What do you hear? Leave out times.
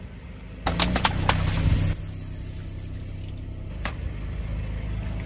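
Water-filled balloons bursting under a car's tyre.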